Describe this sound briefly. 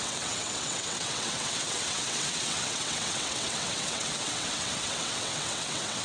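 Heavy rain falling steadily on a flooded street.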